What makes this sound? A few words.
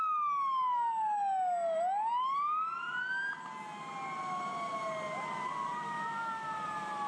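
siren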